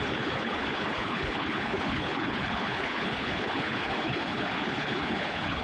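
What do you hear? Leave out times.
Steady rush of running water from the irrigation flowing through terraced rice paddies.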